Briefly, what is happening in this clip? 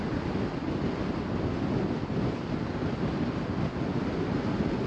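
Steady rush of wind on the microphone mixed with tyre and road noise from a vehicle driving at speed along a highway.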